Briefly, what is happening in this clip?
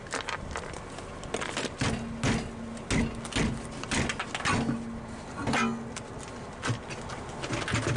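Impact wrench spinning off the front wheel's lug nuts.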